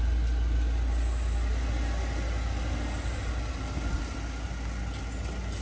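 Suzuki Alto's 660 cc three-cylinder engine running at low revs as the car creeps forward, a steady low rumble.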